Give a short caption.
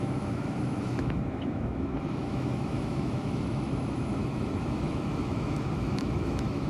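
Steady low hum inside a Bombardier R142 subway car standing at a station, from its running onboard equipment.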